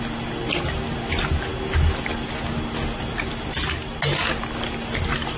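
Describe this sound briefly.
Pieces of marinated pork stirred and turned in a metal mixing bowl with a spoon: soft wet squelching with a few short scrapes.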